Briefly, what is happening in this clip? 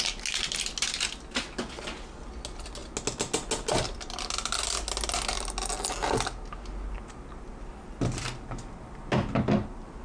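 Clear plastic wrapper crinkling and tearing as it is peeled off a cardboard blind box.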